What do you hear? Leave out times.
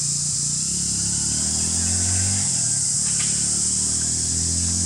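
Steady high-pitched chorus of insects in tropical vegetation.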